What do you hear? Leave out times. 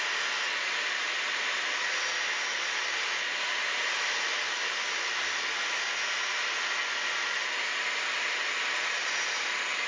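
Angle grinder with a thin cut-off disc cutting through the steel of a cutlass blade, a steady, high grinding whine.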